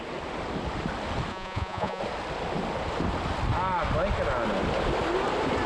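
Steady rush of whitewater as a small, steep river runs fast over rocks around a drifting raft.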